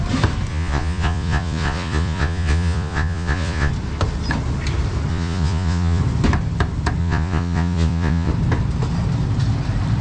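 Cleaver chopping meat on a wooden board in quick, uneven strokes that stop near the end, over a steady low rumble of street traffic.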